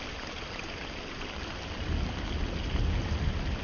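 Rainwater running in a shallow sheet down a rocky hiking trail, under steady rain, with a low rumble in the second half.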